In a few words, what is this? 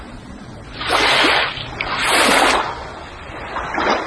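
ocean waves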